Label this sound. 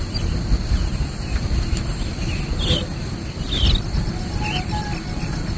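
bird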